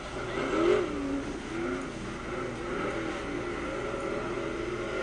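Dirt late model race car's V8 engine revving up and easing off again and again as it laps, its pitch rising and falling every second or so.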